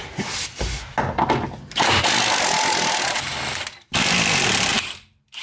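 Cordless power tool on a long socket extension undoing a 21 mm rear subframe bolt. Clicks and knocks come first as the socket is fitted, then the tool runs steadily for about two seconds, stops briefly and runs again for about a second.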